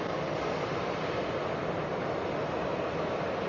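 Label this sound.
jet engine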